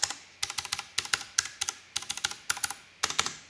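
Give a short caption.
Typing on a Vortex Race 3 mechanical keyboard as a sound test.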